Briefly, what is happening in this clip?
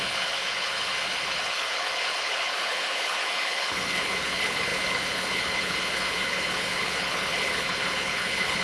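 Fire engine's diesel engine and pump running steadily, feeding hoses.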